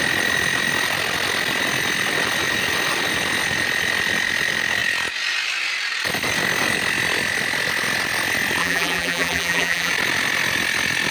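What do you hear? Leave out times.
Small electric breaker hammer with a chisel bit chipping into concrete and brick.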